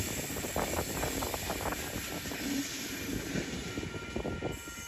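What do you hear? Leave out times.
A train passing on the line.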